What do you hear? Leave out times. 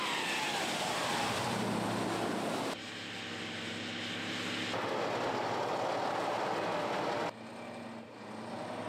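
Tatrapan 6x6 armoured vehicle's engine running under load and revving as it drives off-road, in several spliced takes. The pitch rises and falls, and the sound changes abruptly at each cut.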